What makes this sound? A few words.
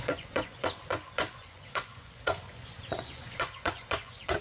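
knocking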